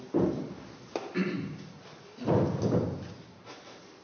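A few dull thuds and knocks in a large hall: a sharp loud knock about a third of a second in, a click a second in, and a heavier thud around two and a half seconds.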